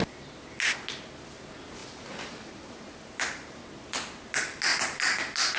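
A series of short, sharp clicks: a few spaced apart at first, then coming quickly one after another near the end.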